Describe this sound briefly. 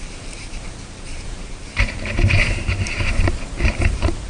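Footsteps crunching and rustling through tall dry, dead grass and weeds.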